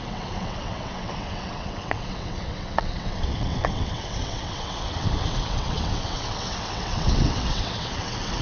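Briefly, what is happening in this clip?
Steady low rumble of a hand-pulled rickshaw-style cart's wheels rolling over pavement and brick, with a few light clicks and rattles.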